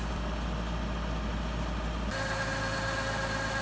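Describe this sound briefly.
Kubota DC-70G combine harvester's diesel engine running steadily while its auger unloads grain, a constant hum with higher whining tones. The whine and hiss drop out and come back abruptly several times.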